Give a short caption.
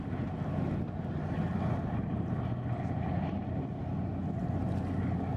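Kometa hydrofoil passing at speed on its foils: its twin diesel engines drone steadily under the rush of spray, with wind noise on the microphone.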